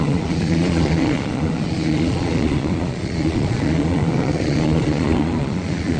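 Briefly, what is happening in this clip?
ICE high-speed electric train passing at close range.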